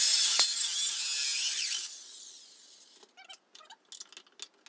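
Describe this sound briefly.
Electric circular saw cutting wood in three bursts.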